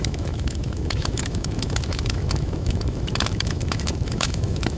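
Fire crackling: a steady low rumble of flames with frequent irregular sharp pops, the sharpest one coming late.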